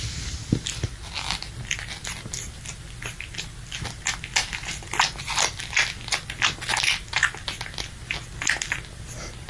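Poodle puppy suckling at its mother's teat: a quick, irregular run of small smacking clicks, densest in the middle and thinning out near the end.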